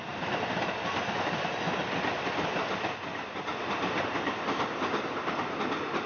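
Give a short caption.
KiHa E130 diesel railcar train running along the track, its engine and wheels on the rails heard over the steady rush of river rapids.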